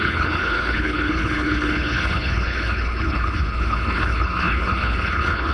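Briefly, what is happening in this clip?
Motorcycle engine running at road speed, its pitch rising and falling slowly as the throttle opens and closes, over steady wind and road noise.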